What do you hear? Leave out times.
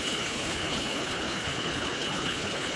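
Mountain stream rushing steadily.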